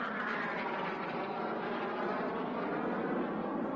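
Loud roar of Canadair NF-5 jet fighters flying past in formation, peaking right at the start and holding on as a steady roar.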